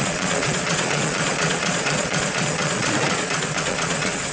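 Hightex GLK700-6040 automatic programmable pattern sewing machine running, its needle stitching at a rapid, steady rate.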